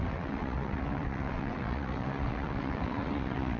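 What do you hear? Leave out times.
City street ambience: a steady wash of road traffic noise.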